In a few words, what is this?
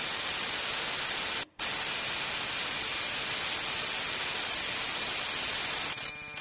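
static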